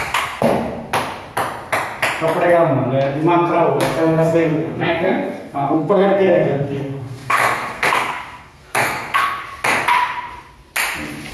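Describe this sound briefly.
Table tennis rallies: the ball clicks quickly back and forth off the bats and the wooden tabletop, several rallies with short pauses between them.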